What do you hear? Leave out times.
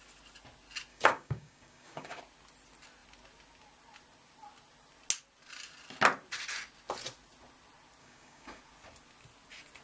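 Small hand tools and thin craft wire being handled on a work surface while wire is wound into loops for wings: scattered light clicks and taps.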